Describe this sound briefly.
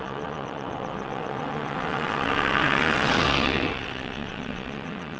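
Night traffic on a harbour-front road over a steady low hum. A large vehicle, a bus, passes close.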